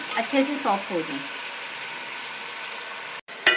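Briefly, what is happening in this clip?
Tomato masala sizzling in an aluminium pot while a steel ladle stirs and scrapes against the pot.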